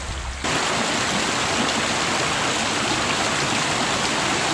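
Shallow stream rushing over rocks and stones, a steady rush of water that jumps up suddenly about half a second in.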